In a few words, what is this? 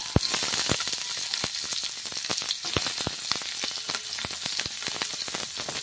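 frying onions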